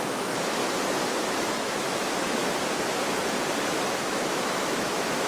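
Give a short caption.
The Aare river rushing through a narrow rock gorge: a loud, steady rush of water.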